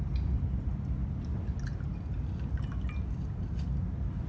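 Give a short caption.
Cocktail poured from a stainless steel shaker into a martini glass: liquid trickling and dripping, with faint clinks of metal on glass over a low room hum.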